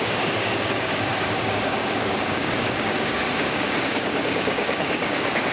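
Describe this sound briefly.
Freight train of auto-rack cars rolling past close by: the steel wheels clatter steadily over the rail joints.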